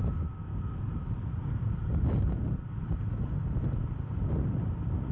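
Wind buffeting the microphone over the running engine and road noise of a Yamaha Sniper 150 motorcycle being ridden, a steady dense low rumble.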